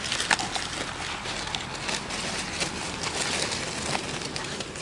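Dry fallen leaves rustling and crackling as Thai Bangkaew puppies paw and scamper through them, with many small sharp crackles scattered throughout.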